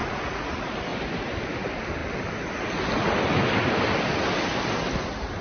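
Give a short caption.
Small ocean waves breaking and washing up a sandy beach.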